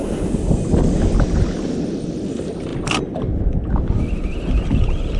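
Water sloshing against a boat's hull, with wind on the microphone and a sharp click about three seconds in.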